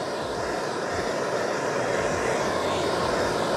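Handheld kitchen blowtorch flame hissing steadily as it is played against the side of a metal mould, growing slightly louder. The heat melts the chocolate coating so the dessert can be released from the mould.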